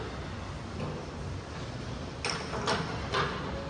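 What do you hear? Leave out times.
Gym weights clanking: about five sharp metal knocks.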